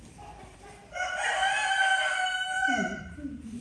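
A rooster crowing once: a long call of about two seconds that starts a second in and drops in pitch at the end.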